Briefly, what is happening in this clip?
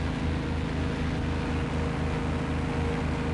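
Sevtec Vanguard hovercraft running under way, heard on board: a steady engine-and-fan drone made of several held tones with a fast low pulsing, over a constant rushing noise.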